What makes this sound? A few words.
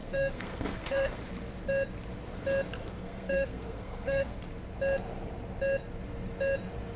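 patient monitor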